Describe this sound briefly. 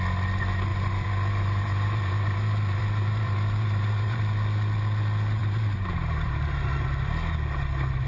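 Quad bike engines running steadily under load up a gravel trail.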